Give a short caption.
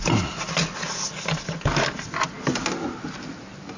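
Scattered knocks and clicks from the camera being handled and moved about indoors.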